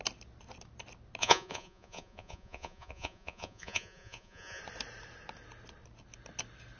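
Scattered light clicks and ticks from handling the dismantled electric chainsaw's plastic housing and oil pump parts, with one sharper click about one and a half seconds in.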